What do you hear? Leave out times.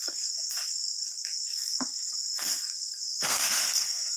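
Steady high-pitched drone of insects.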